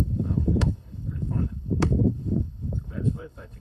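Rigid PVC pipe and fittings clicking and knocking together as the pieces are dry-fitted by hand: two sharp clicks a little over a second apart.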